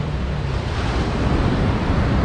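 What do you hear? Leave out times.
Small surf breaking and washing up a sandy beach, a steady rush of waves.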